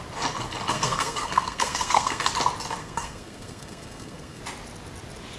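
Paintbrush dabbing and stroking paint onto paper: a quick run of small taps and scratches lasting about three seconds.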